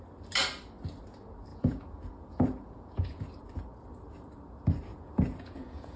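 A metal spoon knocking and scraping against a glass measuring jug while a batter-like liquid is stirred and tipped out: about eight irregular clinks, the loudest with a short scrape about half a second in.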